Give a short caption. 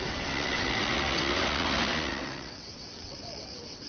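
A car passing.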